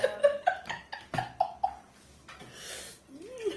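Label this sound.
laughter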